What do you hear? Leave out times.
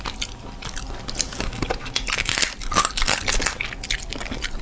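Teeth cracking and crunching through cooked crab shell, with chewing, heard as a rapid, irregular run of sharp cracks close to a clip-on microphone.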